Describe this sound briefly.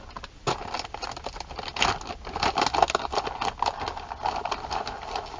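Hands working a spoon and cups on a tray.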